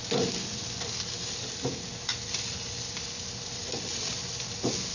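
Steaks and shrimp sizzling on a grill grate over hot coals, a steady hiss. Several sharp clicks of metal tongs on the grate cut through it; the loudest comes just after the start.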